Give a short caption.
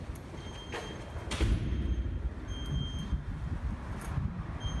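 A smoke alarm beeping from inside a dumpster.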